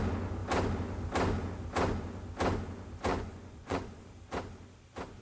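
Hard-soled footsteps walking on a polished corridor floor, about one and a half steps a second, each step echoing briefly and growing fainter toward the end. A steady low hum runs underneath.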